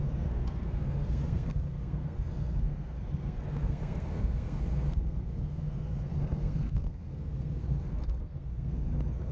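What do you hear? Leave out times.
Steady wind buffeting on the microphone of a camera mounted on a road bike moving at racing speed, a loud low rumble that never lets up.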